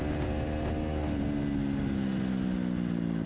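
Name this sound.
motorcycle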